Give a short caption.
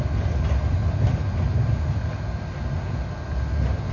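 Inside a Mercedes-Benz Citaro C2 G articulated bus on the move: steady low engine and road rumble, with a faint steady whine and scattered rattles and clatters from the body.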